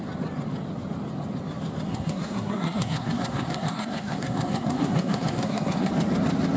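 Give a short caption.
Bangladesh Railway intercity express train approaching.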